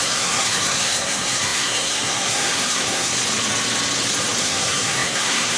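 Norfolk Southern freight train's diesel locomotives passing close by, their engines running in a loud, steady drone with a faint high whine over it.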